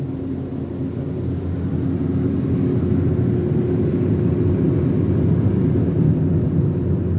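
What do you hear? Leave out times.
Car wash tunnel machinery heard from inside a car, including the vintage pinwheel brushes spinning beside the car.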